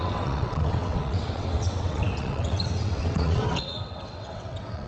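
Basketball bouncing on a hardwood gym floor during play, with short high shoe squeaks and a sharp thud about three and a half seconds in, over a gym din of voices. The noise drops a little about four seconds in.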